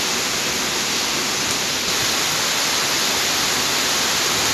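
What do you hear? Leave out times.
Heavy rain pouring steadily, a dense even hiss of water falling on roofs and streets.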